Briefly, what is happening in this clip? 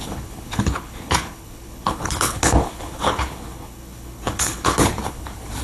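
Plastic Lego bricks and plates clicking and clacking as they are handled and pressed together, in irregular sharp clicks, over a low steady hum.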